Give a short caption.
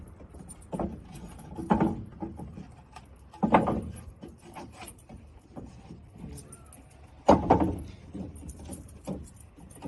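A long wooden plank knocking and scraping against wooden deck boards as a dog bites and tugs at it. The knocks come at uneven intervals.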